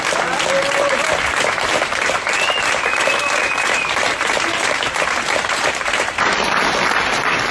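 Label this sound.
audience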